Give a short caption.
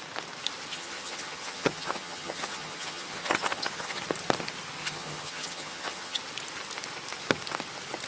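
Steady rain falling, with many separate drops striking close by as sharp ticks over an even hiss.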